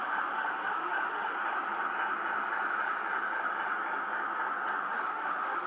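Model railway train running past: the motor whir of an EWS Class 60 model diesel locomotive and the wheels of its rake of bogie tank wagons rolling steadily along the track.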